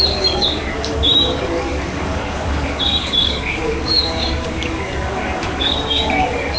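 Birds chirping: short, high chirps repeating every second or so, with a few soft clicks of eating with the hands and chewing underneath.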